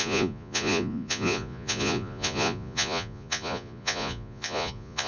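Hand scraper cutting a cast-iron straightedge casting: about ten long, heavy strokes, one roughly every half second, each starting with a sharp bite and trailing off in a short rasp. This is rough "area" scraping to get down below the milling marks.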